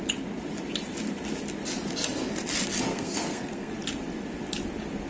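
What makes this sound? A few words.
pizza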